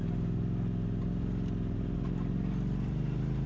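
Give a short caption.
Polaris RZR Turbo side-by-side engine running at low, gently varying revs while crawling a rough trail, heard from inside the cab.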